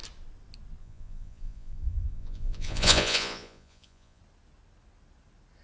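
A closet door shuts with a sharp click. A low rumble then builds and peaks in a loud, noisy hit about three seconds in, and dies away within a second.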